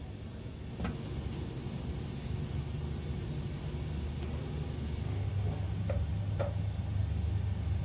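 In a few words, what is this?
steamer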